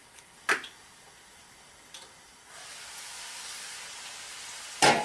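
A sharp click about a second in; then the sizzle of spinach and ground beef frying in the skillet rises as the lid comes off and holds steady. Near the end the metal pan lid is set down with a loud clank and a brief ring.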